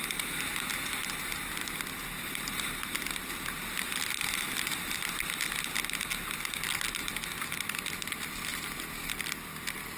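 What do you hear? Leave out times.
Honda CRF250X single-cylinder four-stroke dirt bike engine running at a fairly steady pace while riding along a wet gravel track, with wind on the camera microphone. Scattered sharp clicks and knocks sound over the engine.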